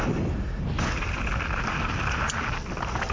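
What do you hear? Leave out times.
Mountain bike descending a dirt trail at speed: wind rushing over the action camera's microphone and tyres rumbling on the ground.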